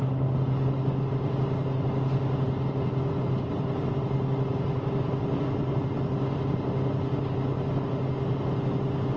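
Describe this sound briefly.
A lake passenger boat's diesel engine running steadily while under way. It is a constant low hum with a few steady tones above it, over the rush of water along the hull and wake.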